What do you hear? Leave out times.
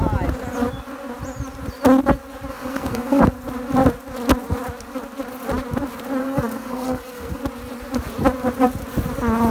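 Honeybees from an open hive buzzing, a steady hum. Frequent short clicks and knocks run over it.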